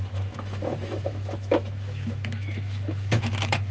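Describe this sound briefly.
Irregular light taps and clicks of a paintbrush against the paper and palette, over a steady low hum.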